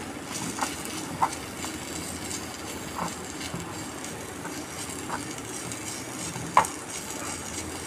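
A small spatula tapping and scraping in a tiny pan while prawns are stirred: a few faint scattered clicks over a low hiss, the sharpest about six and a half seconds in.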